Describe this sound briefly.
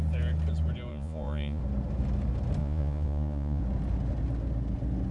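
1982 Ford F-150's inline-six engine pulling the truck, heard from inside the cab, loud through an exhaust that is partly broken off.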